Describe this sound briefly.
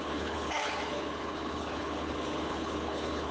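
EMD WDP4 diesel-electric locomotive, a 16-cylinder two-stroke 710 engine, running steadily as it draws slowly up to couple onto a train.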